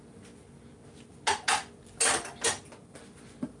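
Kitchen items clinking and clattering against hard surfaces: about five sharp clinks in two quick clusters a little past the middle, as things are handled around a glass mixing bowl of salad.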